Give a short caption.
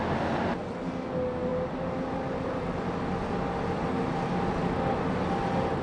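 Heavy diesel earthmoving machinery (hydraulic excavators and dump trucks) running steadily, with a steady whine over the engine noise.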